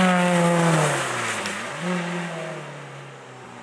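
Rally car engine at speed going by and pulling away: loud at first with its pitch falling, a short burst of revs about two seconds in, then fading out.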